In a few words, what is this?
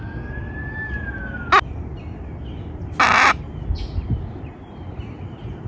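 macaw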